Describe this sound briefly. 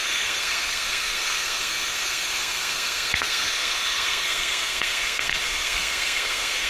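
Steady rush of a waterfall cascading over rock.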